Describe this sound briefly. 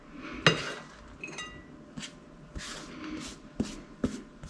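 A plastic cutting board knocks against a ceramic plate in a few light clinks, some with a short ring.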